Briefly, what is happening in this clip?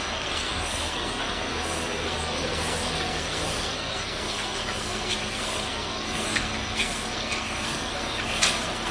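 Dawn outdoor ambience: small birds chirping here and there over a steady background hum.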